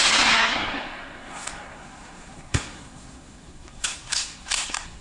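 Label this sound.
rifle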